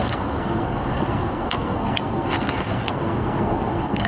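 A person chewing a mouthful of soft cooked kokanee salmon, faint, with a few short mouth clicks scattered through.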